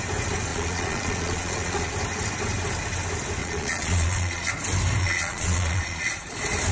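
1969 Ford F250's engine, with an Edelbrock four-barrel carburetor, idling, then surging and stumbling in loud, uneven pulses about halfway through. It cuts out abruptly at the very end, stalling under load on a carburetor that is pretty tired.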